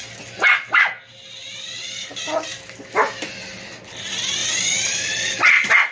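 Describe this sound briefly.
Toy poodle giving short, sharp barks.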